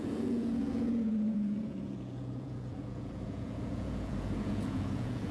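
Audi R8's engine running at low speed as the car passes close by, its pitch falling slowly as it moves away. Then a second car's engine runs steadily and lower as it creeps up.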